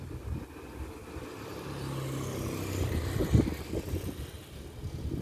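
Motor scooter approaching and passing close by, its engine getting louder to a peak about three seconds in and then falling away.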